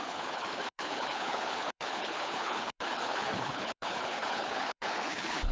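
Water rushing down an open water slide chute, a steady hiss broken by short silent gaps about once a second. Near the end a low rumble and faint steady tones join it.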